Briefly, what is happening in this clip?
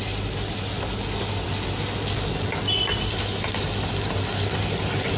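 Butter sizzling as it melts and foams in a frying pan.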